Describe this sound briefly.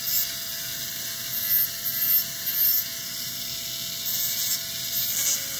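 Electric dental lab handpiece running with a grey abrasive point, trimming the nylon-type base of a TCS flexible partial denture, with a short gritty hiss each time the point is stroked across the base.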